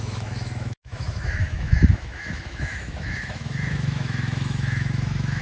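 A bird calls in an even series of about nine short calls, roughly two a second. Under it runs a low engine hum that grows louder about three and a half seconds in, from a motorcycle passing.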